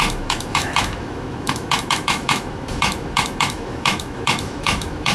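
Someone typing on a computer keyboard: a run of sharp, irregularly spaced key clicks, about three or four a second.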